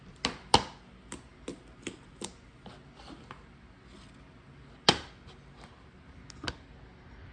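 A series of irregular sharp clicks and taps, spaced unevenly, two of them much louder than the rest. Near the end come a few low thumps of handling noise on the microphone.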